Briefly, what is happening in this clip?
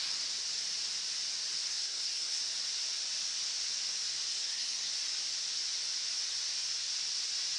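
Steady hiss of compressed air in a pneumatic ball-molding press.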